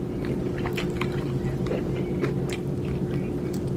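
A person chewing food, with faint scattered clicks of mouth and fork, over a steady low hum.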